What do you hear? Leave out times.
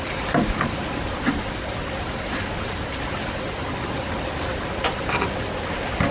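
Steady high-pitched drone of insects, with scattered light clicks and snaps.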